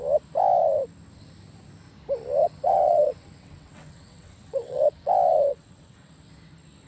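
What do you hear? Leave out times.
Spotted dove cooing.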